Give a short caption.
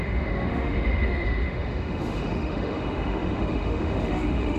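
New York City subway train running through the station, its wheels squealing in several sustained high tones that shift pitch over a steady rumble.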